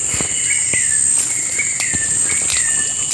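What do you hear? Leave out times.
Tropical forest ambience: a steady high-pitched insect drone, with a bird repeating a short call over and over. Scattered light clicks run through it.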